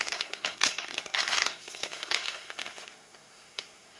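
Plastic sleeve of an MRE flameless ration heater crinkling as it is unfolded and handled, in irregular bursts of rustling over the first three seconds, then quieter with a single short tick near the end.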